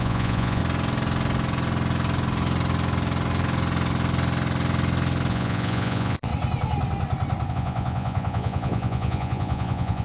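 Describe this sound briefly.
Motor boat's engine running steadily.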